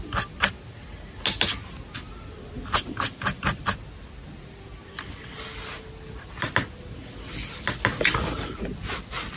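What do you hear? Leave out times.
Irregular sharp clicks from a TC55H CNC controller being worked by hand: its side MPG handwheel turned notch by notch, with keys pressed. Some clicks come singly, others in quick runs of several.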